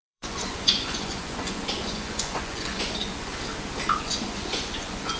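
Silence for about half a second, then irregular soft wet clicks and ticks of chewing and mouth sounds playing from the installation, over a faint steady hum.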